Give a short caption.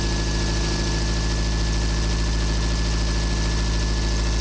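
Mercruiser 470 3.7-litre four-cylinder marine engine starting and settling into a steady idle.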